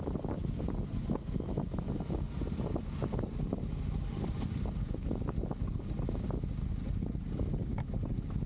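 Motorcycle riding along a gravel track: wind buffeting the microphone over a steady low rumble of engine and tyres, with many short knocks and rattles from the rough surface.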